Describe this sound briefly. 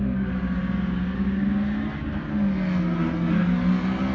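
Drag-race car engines.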